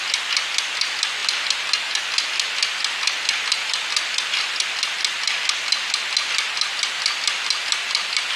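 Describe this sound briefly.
Wind-up mechanical kitchen timer's clockwork ticking as it counts down.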